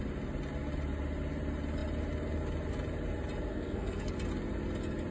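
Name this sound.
car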